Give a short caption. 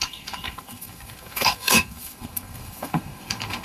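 Scattered metal clinks and taps of a serpentine belt tool being worked against the belt tensioner deep in the engine bay.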